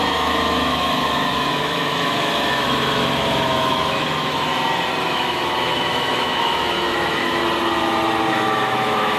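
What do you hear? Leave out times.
ЦДК5-3 multi-rip circular saw running.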